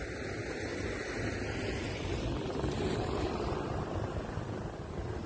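Wind buffeting the microphone, a gust that swells to its loudest about halfway through and then eases.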